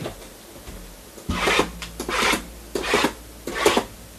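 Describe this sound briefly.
Cardboard trading-card box being handled and opened by hand: runs of short, sharp scraping and rubbing strokes, with scattered lighter taps and rustles between.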